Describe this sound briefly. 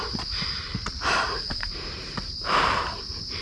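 Night insects chirring in a steady high drone over footsteps on trail steps.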